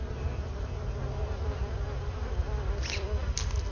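Low buzzing drone with a wavering pitch over a steady deep rumble, with two brief hisses near the end.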